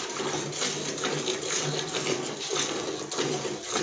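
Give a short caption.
A cow being milked by hand: milk squirting from the teats into a pail in a steady rhythm of short hissing streams, over a steady low hum.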